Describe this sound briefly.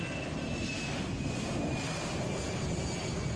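Airbus A319-112's CFM56 turbofan engines spooling up to takeoff thrust.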